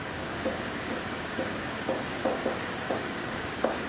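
Steady background hiss, with about eight short, light taps spread through it.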